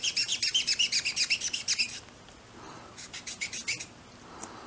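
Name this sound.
sandpaper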